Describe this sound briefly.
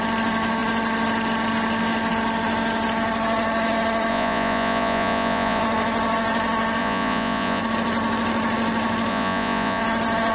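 A 3 kW, 220 V electric pellet mill (Granulator 120) running under load, pressing compound feed with grass meal through a 2.5 mm die. It makes a steady hum with several constant higher whining tones.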